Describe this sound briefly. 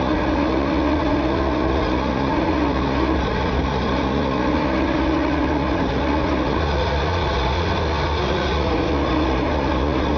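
Autocross race car engine held at high revs, with brief drops in pitch a few times.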